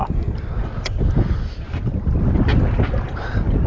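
Wind rumbling on the microphone aboard a small boat at sea, with a few sharp clicks.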